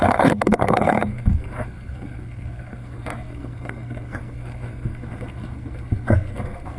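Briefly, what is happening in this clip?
Underwater in a fishing boat's crab holding tank: a steady low machinery hum, with bursts of clicking and knocking.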